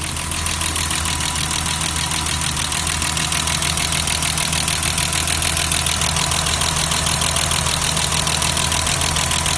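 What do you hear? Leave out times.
BMW M20B25 straight-six engine idling steadily, with a fast, even ticking over the engine note.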